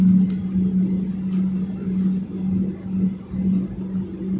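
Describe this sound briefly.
Cabin noise of a Boeing 737-900ER taxiing.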